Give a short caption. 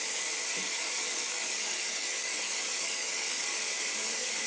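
Sawmill band saw running steadily and ripping a long thin plank, a loud high hiss over a steady whine.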